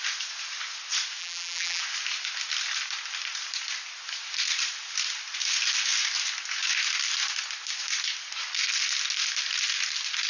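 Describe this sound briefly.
Seasoning being sprinkled over raw chopped duck in a stainless steel pan: a spice packet rustling and crinkling with dense small taps and rustles.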